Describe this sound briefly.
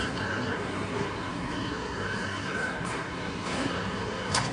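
Steady machine-shop hum with a high tone switching on and off.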